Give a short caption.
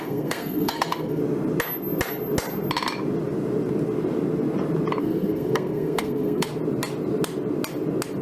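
Hand hammer striking a glowing San Mai Damascus billet on a steel anvil, a steady run of sharp blows.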